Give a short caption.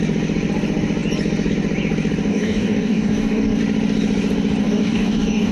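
An engine running steadily at a constant speed, a low, even hum that does not change.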